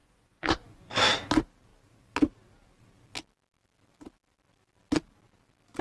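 Trading cards in clear plastic holders clicking against one another as they are flipped off a stack one at a time: faint sharp clicks about once a second, with a short sliding scrape just after the first.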